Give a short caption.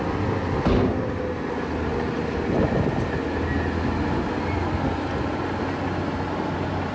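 Earthmoving machinery at work.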